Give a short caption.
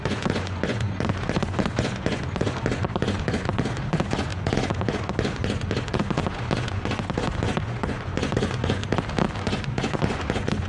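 Fireworks display firing coloured stars in rapid succession.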